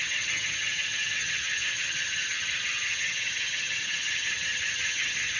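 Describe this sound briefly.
Vision Metron 55 rear wheel freewheeling on a stand, its freehub pawls giving a loud, high ratcheting buzz that holds steady and slowly falls a little in pitch as the wheel coasts. The hub is run in after 500 km and rolls smoothly.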